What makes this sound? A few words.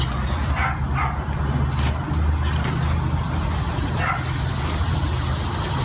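dog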